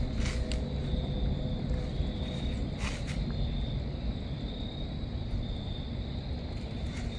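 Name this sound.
dog footsteps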